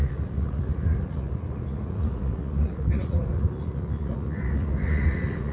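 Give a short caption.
Crows cawing repeatedly.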